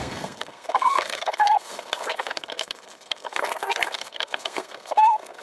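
Clicking and scratching of fingers working a plastic bumper fixing free from behind a car's rear wheel arch, with a few short squeaks.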